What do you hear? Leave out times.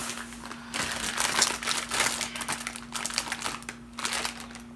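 Plastic candy wrapper crinkling as it is handled.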